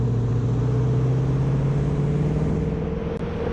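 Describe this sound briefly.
A car's engine running as it drives through traffic.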